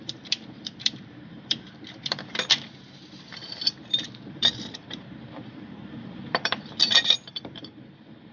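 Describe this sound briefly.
Plastic pipe fittings and tools being handled and set down: many short, sharp clicks and clinks, with a few louder knocks, over a steady low hum.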